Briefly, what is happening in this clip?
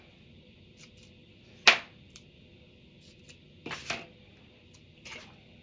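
Paper crafting on a tabletop: a handful of short, sharp taps and clicks as paper pieces and tools are handled.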